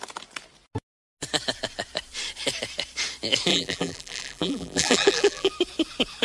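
A person laughing in quick, high giggles that rise and fall, after a brief silence about a second in; the giggling grows denser and louder in the second half.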